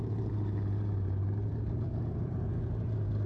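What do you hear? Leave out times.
An engine held at a steady speed, a loud, unchanging low drone.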